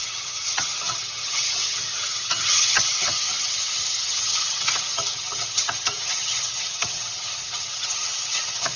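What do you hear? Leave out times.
Ground pork sizzling in oil in a stainless steel pot, a steady frying hiss.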